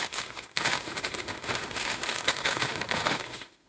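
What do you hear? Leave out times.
Thin plastic packaging crinkling and rustling as hands open it and pull a paintbrush out.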